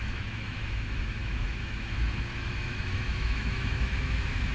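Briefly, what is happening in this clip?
BMW S1000RR's inline-four engine running while the bike is ridden, over a steady rushing noise.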